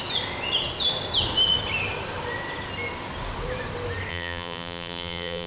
Soundscapes > Nature
Birds rain azores
field-recording, birds, nature